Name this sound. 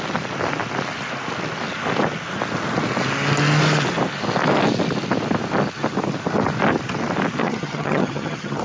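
wind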